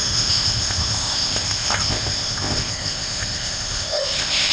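Steady high-pitched insect drone in forest undergrowth, with a few faint clicks and a short falling squeak about four seconds in, and a rustle rising near the end.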